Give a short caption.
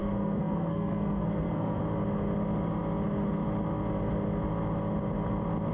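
A racing powerboat's engine runs at steady high revs, heard from on board the boat. The pitch holds even throughout, over a constant rush of wind and water.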